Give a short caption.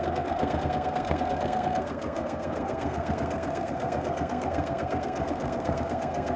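Domestic sewing machine running steadily during free-motion quilting, its needle stitching in a rapid, even stream.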